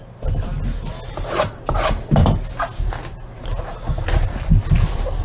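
Clear plastic shrink wrap being torn and pulled off a cardboard trading-card hobby box: irregular crinkling and crackling of the cellophane, with a few louder rustles.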